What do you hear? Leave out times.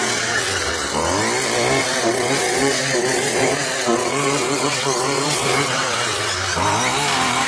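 Petrol brush cutter running at high speed as it cuts through tall grass and weeds. It is a steady engine note whose pitch wavers up and down as the cutting head meets the stems.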